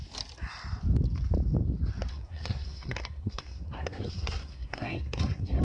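Someone running over grass and dry leaves while carrying the phone: uneven footfalls and crunching with rumbling handling and wind noise on the microphone. A child's voice is heard briefly near the end.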